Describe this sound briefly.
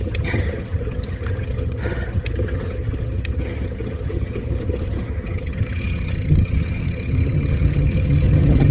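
Wind buffeting the microphone and tyre rumble from a bike rolling along a paved road.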